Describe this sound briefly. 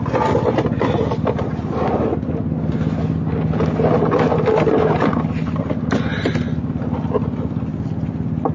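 An engine running steadily with a low hum, with irregular knocks and clatter over it.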